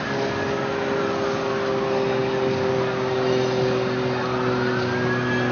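Steady engine drone whose pitch sinks slowly, over outdoor background noise, with a faint higher wailing tone that falls away and then rises again near the end.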